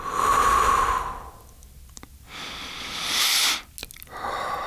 Sound effects > Human sounds and actions
Smoke Exhale Blow Humdrum
Sound of a cigarette being smoked, with the intake and a nice exhale.
release, smoking, inhale